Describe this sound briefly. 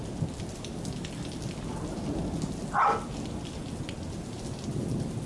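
Rain falling with continuous rolling thunder, a long rumble that swells and fades without a break between claps.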